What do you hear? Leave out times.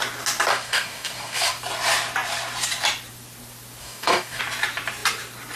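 Handling of a small product box: scattered clicks, taps and short scrapes of cardboard and plastic packaging as the printed sleeve is opened and the plastic inner tray slid out.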